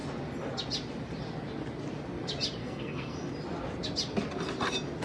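Small birds chirping, short high chirps about once a second, over a steady low hum. A few light clicks come about four seconds in.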